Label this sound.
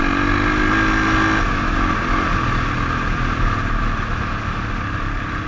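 motorcycle engine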